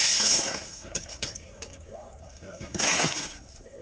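Ice poured from a metal scoop into a fish bag, rattling and clinking over the fish, with scattered clicks after it and a second rattle of ice about three seconds in.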